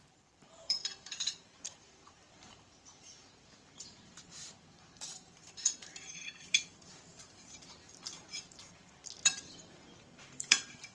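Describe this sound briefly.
Metal spoon and fork clinking and scraping against a ceramic plate and a plastic container while eating, in irregular sharp clinks.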